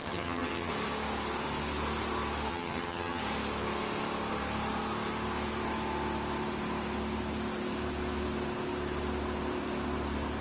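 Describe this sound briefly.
A large engine running steadily at constant speed, the kind of work machinery used in tree removal.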